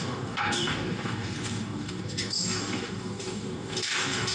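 Tableware clinking at a buffet counter: metal serving tongs, plates and glassware knocking, with a few sharp ringing clinks, the loudest about three and a half seconds in, over a steady low room hum.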